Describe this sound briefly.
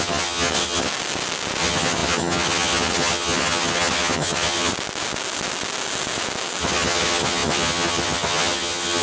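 Gasless flux-cored MIG welding arc from a Weweld Multimig 230 mini MIG welder on steel plate, turned up to a hotter setting. It starts abruptly and holds a steady, dense crackle full of sharp pops and spatter.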